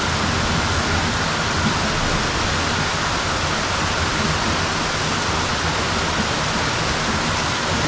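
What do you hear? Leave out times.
Steady rain falling on the water of a swimming pool, an even patter of drops that keeps on without a break.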